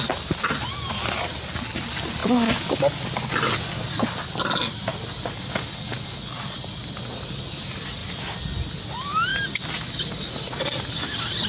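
Forest ambience: a steady high-pitched insect buzz with scattered short animal squeaks and rising chirps, and a flurry of sharper high calls about two-thirds of the way in.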